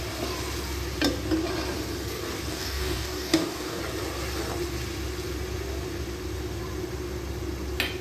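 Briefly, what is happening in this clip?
Onion and spice masala sizzling in a metal pan on the stove, a metal spoon stirring it and clicking against the pan now and then.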